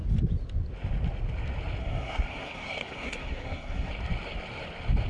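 Wind rumbling on the microphone in gusts, strongest near the end, with a steady higher hiss or whir that sets in about half a second in.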